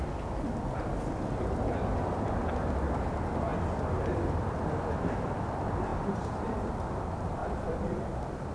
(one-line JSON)
{"title": "Berlin: Vermessungspunkt Friedel- / Pflügerstraße - Klangvermessung Kreuzkölln ::: 04.01.2012 ::: 01:50", "date": "2012-01-04 01:50:00", "latitude": "52.49", "longitude": "13.43", "altitude": "40", "timezone": "Europe/Berlin"}